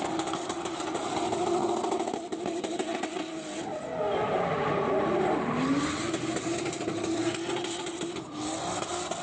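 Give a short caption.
Drift car's 2JZ straight-six engine revving hard, its pitch dropping and climbing again and again as it slides, with tyres squealing and spinning throughout.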